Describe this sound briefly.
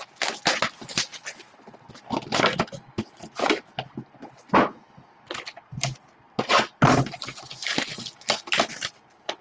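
A Topps Finest baseball card box being unwrapped and torn open by hand: irregular crackling of its wrapping and tearing of the cardboard, in short bursts throughout.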